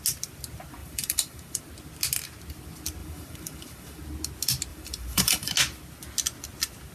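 Small plastic LEGO pieces clicking as they are handled and pressed onto a brick column: a scatter of sharp, irregular clicks, the loudest few a little past the middle.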